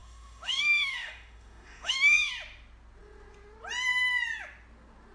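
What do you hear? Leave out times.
A kitten meowing again and again.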